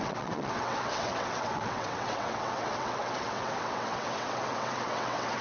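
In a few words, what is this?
paper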